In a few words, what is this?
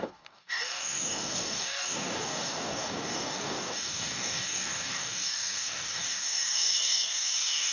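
angle grinder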